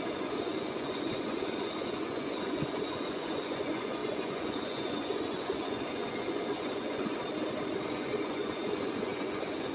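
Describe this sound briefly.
Lucas model 41 horizontal boring mill running with its spindle turning the cutter while the table traverses the workpiece past it: a steady machine hum that keeps one pitch.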